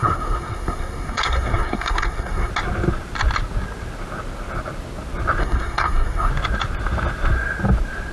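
Airsoft gunfire: about ten scattered sharp cracks, several coming in quick pairs.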